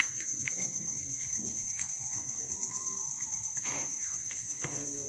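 Crickets chirring in a steady high-pitched trill, with faint wet clicks and squelches from hands working yogurt-spice marinade into raw chicken leg pieces in a bowl; one sharper click just after the start and another about four seconds in.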